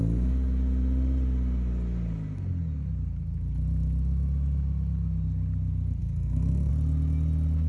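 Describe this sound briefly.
Supercharged Mazda Miata's 1.8-litre four-cylinder engine running, revved up and back down several times between steady stretches of idle.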